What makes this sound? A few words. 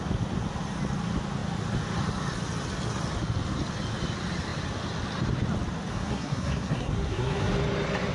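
river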